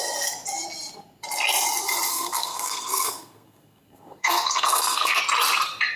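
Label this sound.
slime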